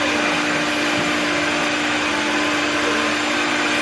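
Electric stand mixer running steadily, its motor humming and its whisk beating egg whites for meringue in a stainless steel bowl.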